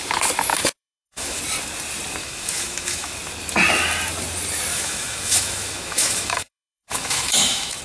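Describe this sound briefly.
Metal tools and steel parts clinking and clattering while a socket wrench on a long extension bar works the bolts off a Land Rover front axle swivel housing.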